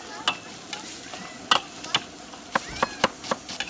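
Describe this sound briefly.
A metal ladle scraping and knocking irregularly against a large steel wok as chicken pieces are stir-fried, over a steady sizzle from the pan.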